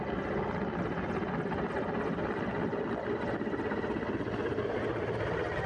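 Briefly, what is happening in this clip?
Indian Air Force Mil Mi-17 helicopter descending to land at close range, its main rotor beating loudly and steadily over the whine of its turbine engines.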